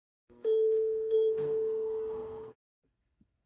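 A bell-like chime tone struck twice, about two-thirds of a second apart, at the same pitch. It rings on and fades, then cuts off suddenly.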